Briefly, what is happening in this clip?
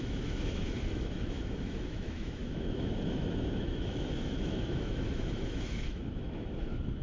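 Wind buffeting the microphone of a selfie-stick camera in tandem paraglider flight.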